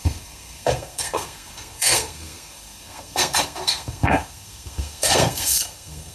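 Scattered clicks, knocks and rubbing from hands working the turntable and controls of an RGD 746 radiogram while a record is put on, the sharpest knock about two seconds in.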